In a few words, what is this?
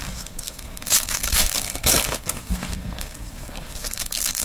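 card pack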